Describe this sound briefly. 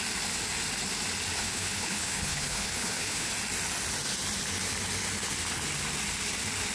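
Park pond fountain jets spraying and splashing back into the water: a steady, even rushing hiss, with a low rumble underneath.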